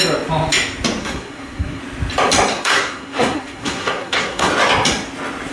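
Metal scraping and clanking in a series of short strokes, most of them in the second half: a pry bar working the Corvette's engine loose as it hangs from a chain hoist.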